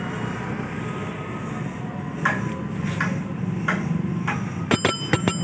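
A few scattered clicks, then near the end a twist-type bicycle bell on the handlebar grip is turned by thumb: a fast run of metallic strikes with ringing tones.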